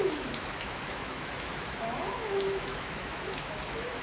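Steady rain on a wet tiled rooftop terrace: an even hiss with scattered drop ticks. Over it, two short pitched sounds stand out: one sliding down in pitch right at the start, the loudest moment, and one rising then falling about two seconds in.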